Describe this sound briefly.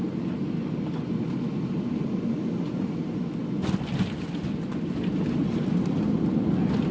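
Airliner cabin noise from a window seat over the wing during landing: a steady low rumble.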